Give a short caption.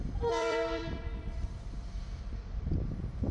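A Metro-North M8 electric multiple-unit train rolls in over switches, its wheels rumbling and clicking.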